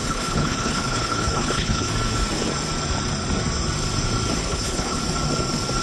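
Traxxas TRX-4 crawler's sensored brushless motor (Hobbywing QuicRun Fusion) and geared drivetrain whining at a high, near-steady pitch as it drives, over a continuous rushing noise.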